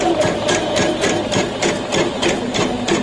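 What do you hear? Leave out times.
Usha Janome Memory Craft 200E embroidery machine stitching a design, its needle going at a rapid, even rhythm over a motor hum that drifts up and down a little in pitch.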